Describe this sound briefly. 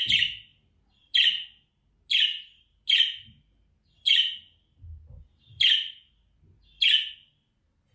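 Budgerigar calling.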